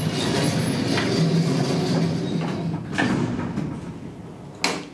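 Automatic sliding doors of a 1967 Flohr-Otis traction elevator closing with a steady rumble, a knock about three seconds in as they shut, then a sharp click near the end.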